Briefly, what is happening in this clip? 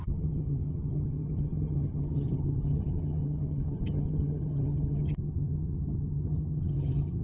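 Steady low rumble of road and engine noise inside a moving car, with a few faint ticks.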